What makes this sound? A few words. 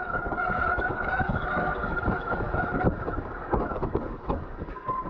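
bike brake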